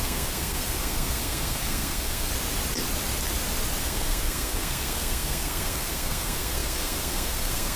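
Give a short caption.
Steady hiss from a sensitive microphone's noise.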